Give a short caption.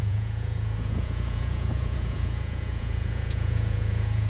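Off-road vehicle's engine running as it drives along a dirt trail.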